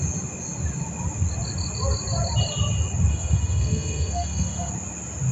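Insects trilling in the background: steady high-pitched trills, joined by a short pulsed chirping about one and a half seconds in and another trill starting near the end, over a low rumble.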